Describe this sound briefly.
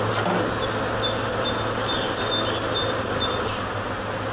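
Honeybee swarm buzzing as a steady, faint hum, with a bird repeating a short high note over and over and a few sharp knocks.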